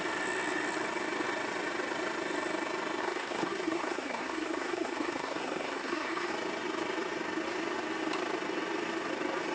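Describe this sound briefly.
Raw banana slices deep-frying in a large wok of hot oil: a dense, steady sizzling crackle.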